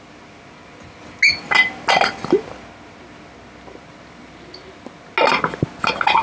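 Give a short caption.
Scattered sharp clicks from a computer keyboard and mouse in two clusters.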